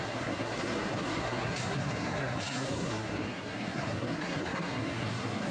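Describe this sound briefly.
Double-stack intermodal freight train rolling past at steady speed.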